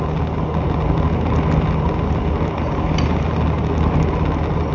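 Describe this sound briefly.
Traffic and engine noise from riding along a city road.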